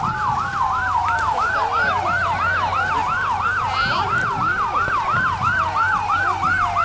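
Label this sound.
siren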